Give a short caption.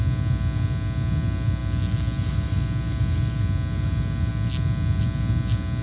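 Steady electrical buzz and mains hum from a church sound system, with a few faint rustles and light clicks.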